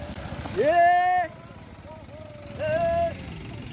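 Voices shouting from a moving utility vehicle over its running engine: one long held shout rising into a steady pitch about a second in, and a second, shorter call near the end.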